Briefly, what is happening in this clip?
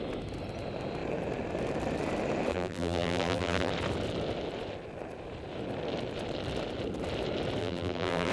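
Airflow buffeting the microphone of a paraglider's harness-mounted camera in flight.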